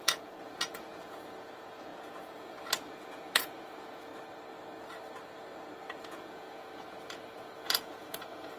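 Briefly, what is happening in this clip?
Hard plastic 3D-printed parts clicking and tapping as they are handled and set down on a printer bed: scattered sharp clicks.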